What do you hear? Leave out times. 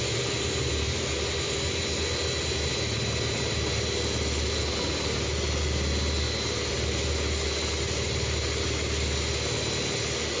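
Electric hand mixer running steadily, its motor whining as the beaters whisk eggs in a plastic bowl.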